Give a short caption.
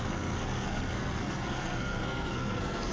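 MCW Metrobus's Cummins ISC Euro IV six-cylinder diesel engine running, a steady drone with thin whining tones that slowly rise and fall.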